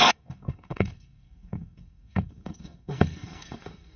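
A brief loud burst of TV-static noise right at the start, cutting off suddenly. It is followed by scattered light clicks and small rattles of something being handled.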